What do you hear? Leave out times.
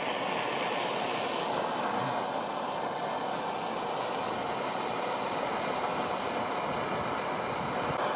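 Steady rushing of a gas flame heating a steel pot of water toward the boil.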